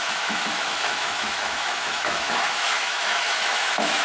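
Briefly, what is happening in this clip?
Chopped bacon, onion and garlic sizzling steadily in an enamelled Dutch oven.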